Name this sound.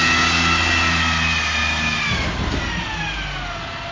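garbage truck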